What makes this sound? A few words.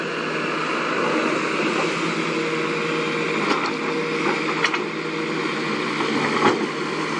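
engine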